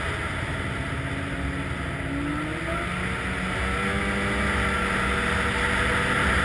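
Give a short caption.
Snowmobile engine running while riding along a snow trail, over a steady rushing noise.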